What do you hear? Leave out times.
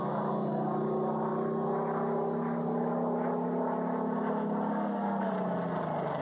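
Piston engines of WWII fighter aircraft in flight: a steady propeller drone that climbs slightly in pitch.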